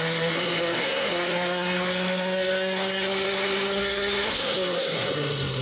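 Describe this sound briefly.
2004 Dodge SRT-4's turbocharged 2.4-litre four-cylinder at full throttle on a chassis dyno, heard through a catless MPx exhaust.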